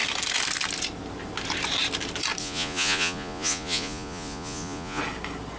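Dishes and utensils clinking and tapping in an irregular run of sharp clinks, one of them ringing briefly about one and a half seconds in, with a duller knock near the end.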